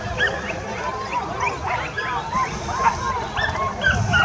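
A pack of hunting dogs baying and yelping over one another during a wild boar chase: a quick, unbroken string of short, high cries from several dogs at once.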